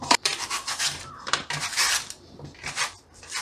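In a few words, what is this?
potato slicer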